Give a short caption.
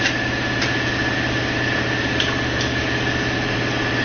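Steady mechanical hum with a thin high whine, and a few light metallic clicks as parts are handled inside a transmission case.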